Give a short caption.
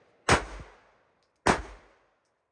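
Taurus G3c 9mm pistol being fired.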